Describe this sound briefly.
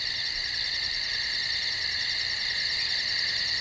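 Steady chorus of night insects, several shrill high whines with a fast pulsing buzz above them. Faint low hoots, likely an owl, come a few at a time.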